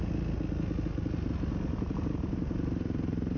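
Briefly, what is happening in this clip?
ATV engine running steadily while riding, a loud continuous drone.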